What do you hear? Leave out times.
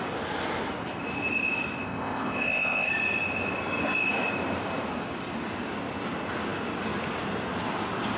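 Double-stack intermodal freight cars rolling past: steady wheel-on-rail noise with a regular clickety-clack over the rail joints.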